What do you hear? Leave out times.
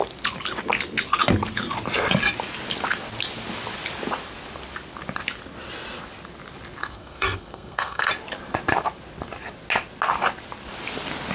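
Close-up eating sounds of pork kimchi stew: chewing and small mouth noises.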